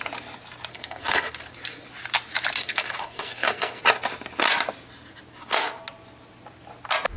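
Plastic clicks and clatter of a portable cassette player being handled, its headphone plug pushed in and a cassette tape fitted into it, with several sharp clicks at about one and a half, four and a half, five and a half and seven seconds in. A faint steady low hum lies underneath.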